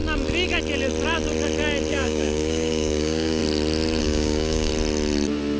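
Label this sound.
model engine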